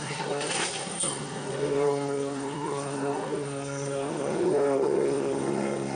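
Steady low hum of a running motor engine with several tones, swelling louder twice, with a couple of faint clicks about half a second in.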